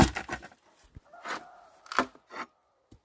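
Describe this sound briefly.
Irregular handling noises: sharp clicks and knocks with rustling or tearing between them.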